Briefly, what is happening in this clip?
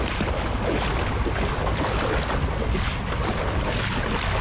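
A kayak being worked through very shallow water: irregular splashing and sloshing with many small knocks and scrapes, over a low rumble of wind on the microphone.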